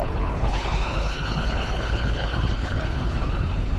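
Busy city road traffic with a steady low rumble; about a second in, a high-pitched whine sweeps sharply up, then holds and creeps slowly higher before fading near the end.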